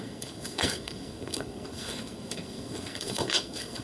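Panini Optic trading cards being flipped through by hand: a few short clicks of card edges sliding and snapping off the stack, one about half a second in and a quick pair near the end, faint quiet between them.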